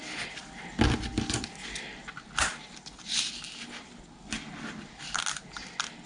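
Roll of foam adhesive tape being pulled off, stuck down on paper and snipped with scissors: scattered soft crackles and clicks, with a sharp snip about two and a half seconds in.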